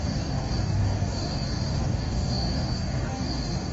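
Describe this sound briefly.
Steady insect chirping, a short high tone repeating over and over, over a low rumble that swells a few times.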